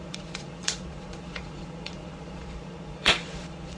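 Hand pressing an adhesive bandage onto a wrist: a few faint ticks, a sharp click about half a second in, and a louder single sharp click about three seconds in.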